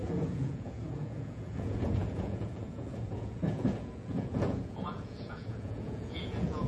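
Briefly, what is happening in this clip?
Kyoto Municipal Subway 10 series electric train with armature chopper control, running with a steady rumble and scattered clacks of the wheels over rail joints.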